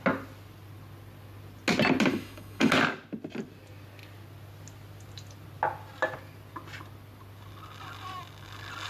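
A few sharp clicks and knocks of hard plastic and metal as the Thermomix's lid is worked and taken off the stainless steel jug, the loudest cluster about two to three seconds in, over a low steady hum.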